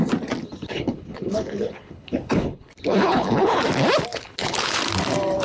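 A zippered first-aid kit pouch being unzipped and its plastic-wrapped packets handled and rustled, with people talking over it.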